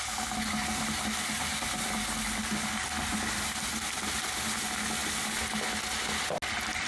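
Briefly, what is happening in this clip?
Battered tofu deep-frying in a small pot of hot oil.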